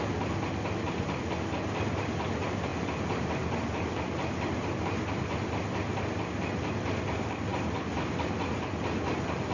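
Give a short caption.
Bandsaw sawmill running and sawing through a large trembesi (rain tree) log.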